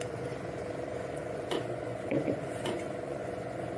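Steady low hum of a running machine, with a few faint taps, the loudest about halfway through.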